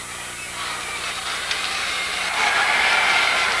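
Arena crowd noise: a steady murmur from a large hockey crowd that swells louder over the last second and a half.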